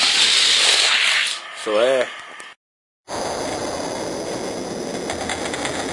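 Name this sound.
toy cars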